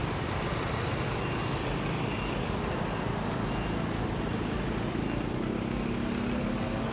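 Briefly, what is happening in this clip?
Motor scooter riding in dense street traffic: a steady rumble of engines and road noise.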